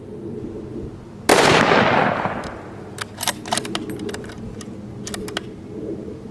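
A single rifle shot from a .308 Winchester Savage 10 bolt-action rifle about a second in, its report fading over about a second. It is followed by a run of short metallic clicks as the bolt is worked to cycle the rifle.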